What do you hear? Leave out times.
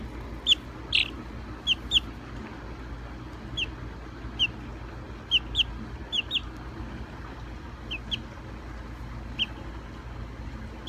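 Buff Orpington chick peeping: about sixteen short, high, falling peeps at irregular intervals.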